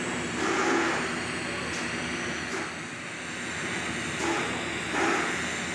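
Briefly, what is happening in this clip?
TIG welding arc burning steadily on a vertical (3G) plate joint as the torch cup is walked along the groove, heard as a steady hiss over the welding machine's hum.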